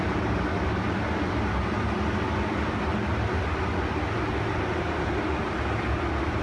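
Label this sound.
spray gun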